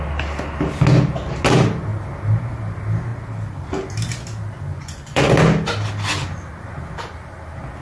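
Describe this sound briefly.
Hands handling a leather wallet and a tin of leather cream on a cutting mat.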